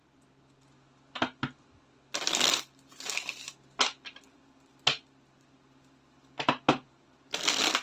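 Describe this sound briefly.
Tarot cards being shuffled by hand: irregular short bursts of cards sliding and rustling against each other, broken by sharp single clicks.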